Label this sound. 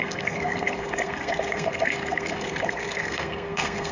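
gas bubbling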